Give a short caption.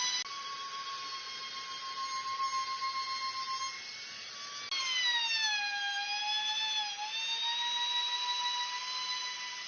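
Handheld trim router running at speed as it routs the edge of a wooden chair's armrest; its high whine dips in pitch as the bit takes load and recovers.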